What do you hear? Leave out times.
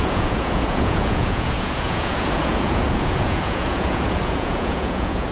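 Cruise ship's wake churning and rushing at sea, mixed with wind buffeting the microphone.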